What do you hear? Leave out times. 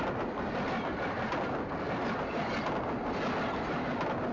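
A train running past a microphone at track level, with a loud overloaded rumble and wheel clatter on the rails.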